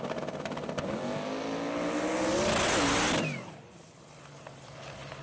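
Twin-turbocharged 427 cubic inch LS-based V8 of a methanol-fuelled drag car on the start line, running with a crackling, pulsing note, then launching: the engine note rises steeply and grows very loud as it accelerates hard. The sound drops away suddenly just before three and a half seconds in, leaving a fainter engine sound.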